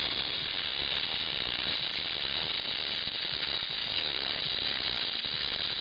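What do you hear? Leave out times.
Electric arc welding.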